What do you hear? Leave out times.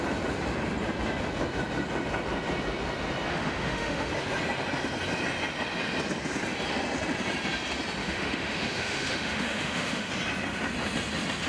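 Freight cars of a slow manifest train (tank cars and covered hoppers) rolling past close by: a steady rumble and clatter of steel wheels on the rails, with a faint wavering high-pitched squeal from the wheels through much of it.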